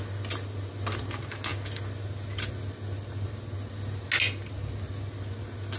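Clam shells clicking and knocking against each other and the pan as chopsticks stir them in boiling water, in scattered irregular clicks, one louder knock about four seconds in, over a steady low hum.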